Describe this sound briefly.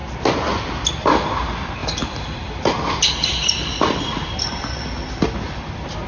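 Tennis rally on an indoor hard court: a string of sharp racquet strikes and ball bounces, about ten in all, with short high squeaks of shoes on the court after several of them.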